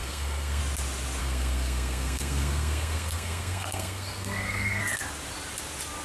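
Water spinach stems snapped by hand, a sharp crack every second or so, over a steady low rumble. A short rising-and-falling animal call comes about four and a half seconds in, and the sound drops to a faint hush near the end.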